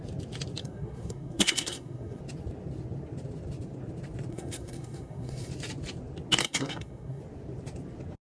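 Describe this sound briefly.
Close handling noise as rod-set curls are unravelled by hand.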